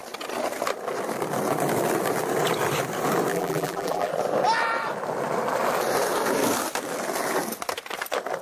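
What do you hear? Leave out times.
Skateboard wheels rolling over brick pavers, a continuous gritty rumble.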